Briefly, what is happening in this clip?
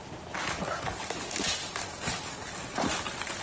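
Gift packaging being opened by hand: crinkling plastic wrapping with scattered clicks and knocks as the package is handled.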